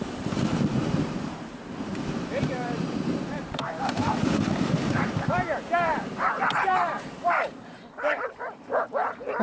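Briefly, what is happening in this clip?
Dog sled gliding over glacier snow, its runners hissing steadily, with wind on the microphone.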